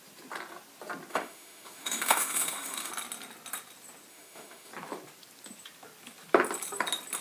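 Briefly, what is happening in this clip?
Two kittens batting at a plastic ball-in-track cat toy. It gives scattered light clicks and knocks as paws hit the plastic and the ball rattles round the track.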